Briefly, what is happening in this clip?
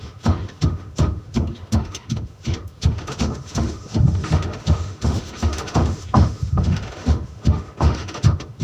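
Small waves slapping irregularly against the wooden hull of a small fishing boat, a quick uneven run of low knocks and splashes.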